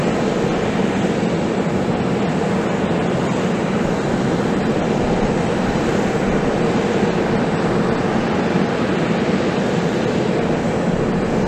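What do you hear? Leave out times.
Steady turbine whine and hum from a parked USAF CV-22 Osprey during its pre-flight checks, with steady hum tones throughout.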